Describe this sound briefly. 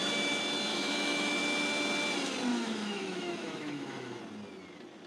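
Electric mixer grinder running at full speed, grinding roasted sesame seeds with garlic, ginger and green chillies into chutney. It gives a loud steady whine.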